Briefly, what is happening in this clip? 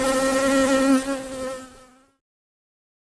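A bee buzzing steadily at close range, a loud pitched drone.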